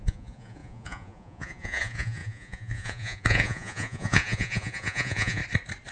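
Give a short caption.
Pressed eyeshadow being scraped and broken up in its pan with a small pointed tool: a dry, gritty rasping.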